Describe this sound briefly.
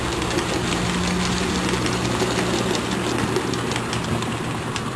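HO scale model passenger train running past on the layout's track: a steady hum with many small clicks from the cars' wheels on the rails.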